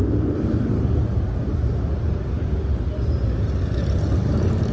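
Steady low rumble of motorcycle engines running nearby, with no single event standing out.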